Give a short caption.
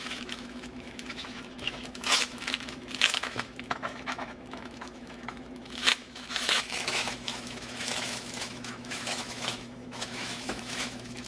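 Aluminium foil and plastic peel ply crinkling and rustling as hands handle and wrap a foil-covered shell, with a few sharper, louder crackles.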